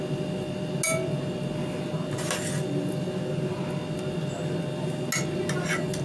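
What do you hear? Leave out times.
A metal utensil clinking against the cooking pan and a glass dish as fried grey mullet in curry are lifted out and set down. A handful of sharp, scattered clinks with a short ring.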